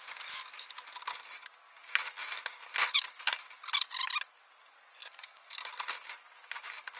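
Light metal clicks, clinks and scrapes come in irregular clusters as an armorer's wrench is handled and fitted onto an AR-15 barrel nut. There is a short lull about four and a half seconds in.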